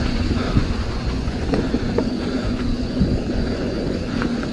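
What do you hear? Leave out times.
Electric mountain bike ridden over a dirt and leaf-covered forest trail: tyres rolling and crunching on the ground, with repeated knocks and rattles of the bike over bumps and a low rumble of wind on the camera.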